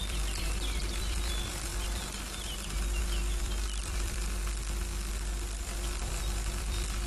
Soundscapes > Urban
Electric noise & hum of an overhead power line in the countryside; birds in the background. Le bourdonnement et le grésillement d'une ligne à haute tension, dans la campagne bourguignonne. Des oiseaux chantent dans le fond.